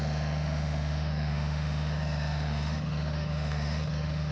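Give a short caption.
New Holland TD80 tractor's diesel engine running steadily.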